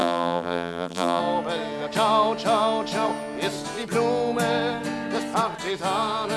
Michael Kühl, Mitglied der VVN-BdA, spielt Bella Ciao
Hamburg, 1 August 2009